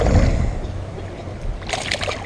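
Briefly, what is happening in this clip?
Sounds of a hooked bass being reeled to the side of a small boat on a spinning rod: handling and water noise.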